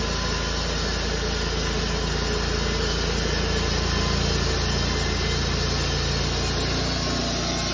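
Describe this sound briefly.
Cooks MP-32 bandsaw mill's engine running steadily while the band blade saws through a pine log.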